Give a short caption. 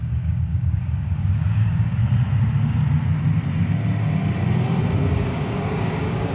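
A pack of dirt-track sportsman race cars running around the oval, their V8 engines overlapping and rising and falling in pitch through the turns and down the straights.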